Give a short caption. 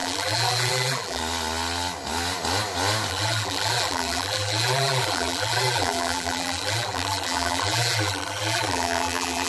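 Two-stroke chainsaw cutting into an oil palm trunk, its engine speed rising and falling constantly as the chain bites under load.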